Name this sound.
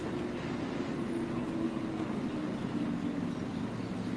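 traffic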